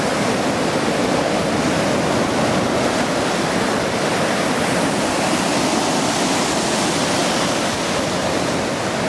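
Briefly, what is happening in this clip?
Small wind-driven sea waves breaking and washing up a stony beach: a steady, continuous rushing of surf.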